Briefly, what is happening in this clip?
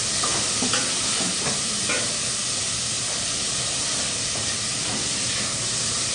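Diced bacon frying in olive oil in a stainless steel pot, a steady sizzle, with a wooden spoon now and then scraping and knocking against the pot as it is stirred.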